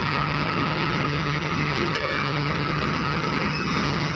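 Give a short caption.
Heavy diesel engines of container-yard vehicles running loudly.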